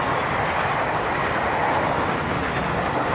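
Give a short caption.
Boxcars and louvre vans of a fast freight train rolling past, a steady rush of steel wheels on the rails.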